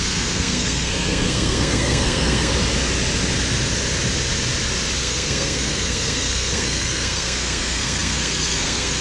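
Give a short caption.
Petrol-engine pressure washer running steadily while its 40-degree nozzle sprays a jet of water, rinsing snow foam off a car.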